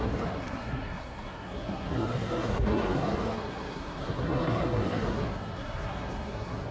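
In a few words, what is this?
ocean waves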